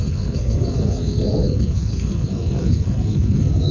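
Outdoor rural ambience: a steady low rumble of background noise with a constant thin high whine, and a few faint bird chirps, one about a second in and one near the end.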